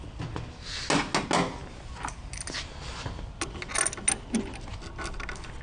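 Metal clicks and clinks of a wrench and a brass compression fitting being unscrewed from the copper water line inside a La Marzocco GS3 espresso machine. There is a cluster of sharp clicks about a second in, and lighter clinks around four seconds in.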